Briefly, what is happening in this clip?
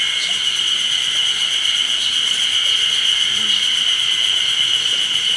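Insects trilling steadily at a high pitch throughout.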